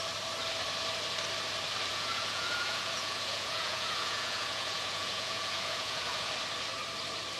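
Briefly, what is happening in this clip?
A trapped pigeon flapping its wings several times.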